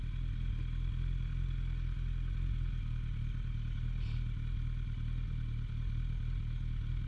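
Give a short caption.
Suzuki GSF1250S Bandit's inline-four engine idling steadily.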